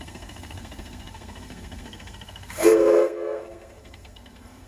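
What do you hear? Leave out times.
C11 steam locomotive with a low, steady rumble and faint hiss.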